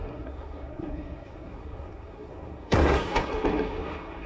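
Aerial firework shells bursting: the fading echo of an earlier burst, then a loud boom about two and a half seconds in and a second, sharper crack half a second later, the reports rolling away in echoes.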